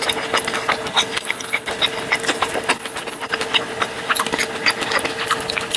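Close-miked eating sounds: wet chewing, lip smacks and the crackle of crispy tacos being bitten and pulled apart by hand, heard as a quick irregular run of clicks and smacks. A faint steady hum runs underneath.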